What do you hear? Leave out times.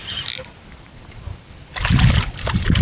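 Spinning reel being cranked in quick bursts, a fast clicking whir as the line is wound in against a hooked fish bending the rod.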